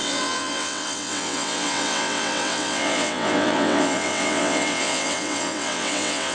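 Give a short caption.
Band saw running steadily while its blade cuts small pieces of wood fed by hand.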